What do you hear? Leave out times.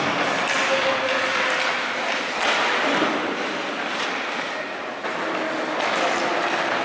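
Ice hockey play on the rink: a steady scrape and hiss of skates on the ice, broken by scattered knocks and thuds of sticks, puck and boards.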